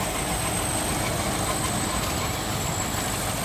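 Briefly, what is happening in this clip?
Crawler rice combine harvester's engine running steadily as the machine drives across the field.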